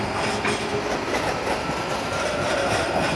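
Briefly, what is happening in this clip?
Tram running on its rails, wheels clicking irregularly over the track, with a thin steady high tone over the running noise.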